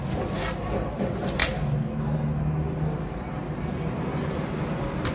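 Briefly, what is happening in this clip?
Light clicks and taps from handling the MacBook Pro's aluminium bottom case as it is lifted off, over a steady low background rumble.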